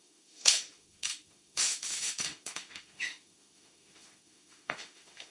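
Plastic packaging crinkling and rustling in a quick run of short crackly bursts as a new MacBook Air is unwrapped and lifted out of its box, followed by a single sharp click near the end.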